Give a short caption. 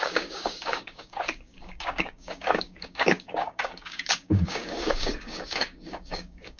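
A person chewing a mouthful of cooked giant crayfish meat: a dense, irregular run of sharp mouth clicks and smacks.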